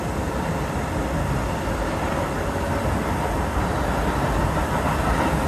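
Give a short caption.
Electric commuter train running, heard from inside the front car: a steady rumble of wheels on the rails.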